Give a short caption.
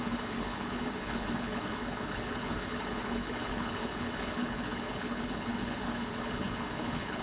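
A BF45 milling machine converted to CNC runs steadily.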